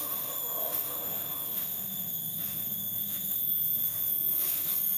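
Steady, high-pitched insect drone in tropical forest, several unbroken whining tones held throughout, with a few soft clicks of handling on the lapel microphone.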